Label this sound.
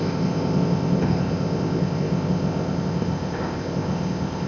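excavator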